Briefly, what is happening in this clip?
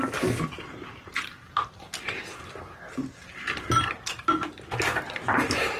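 Eating sounds at a table: chopsticks and spoons clicking against bowls and plates in quick, irregular taps, with a few longer slurps and chewing from eating noodles and squid sashimi wraps.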